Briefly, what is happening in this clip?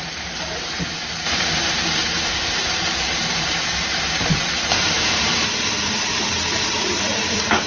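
Onions and bell peppers sizzling in a stainless-steel kadai while a metal spatula stirs them, with frequent clicks and scrapes of the spatula on the pan.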